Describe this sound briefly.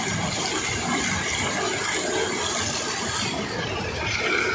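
Steel paddle-wheel water lift churning and splashing as it scoops canal water and throws it up in spray, a steady rush of water, with an engine running underneath.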